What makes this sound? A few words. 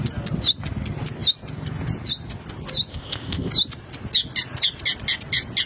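shrike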